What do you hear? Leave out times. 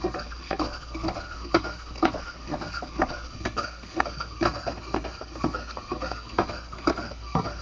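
Homemade Stirling engine built from two Pringles tubes, with a gravity-driven displacer hung on cotton thread, running at about 100 rpm.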